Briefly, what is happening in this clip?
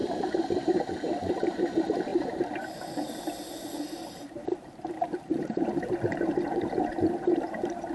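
Scuba diver breathing through a regulator underwater.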